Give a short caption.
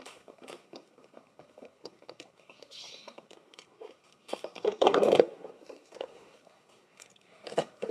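Scattered clicks, taps and rustling scrapes of hands working with tools and parts while a scooter battery is being swapped.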